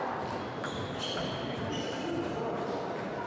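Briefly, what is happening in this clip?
Table tennis ball struck by paddles and bouncing on the table in rallies, a string of sharp clicks, over indistinct voices.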